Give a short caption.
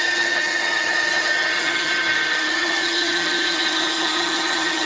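DeWalt router on an X-Carve CNC machine cutting a straight edge through a stack of three polycarbonate sheets.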